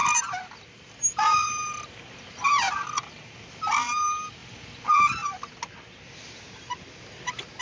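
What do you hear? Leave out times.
Playground swing squeaking as it goes back and forth.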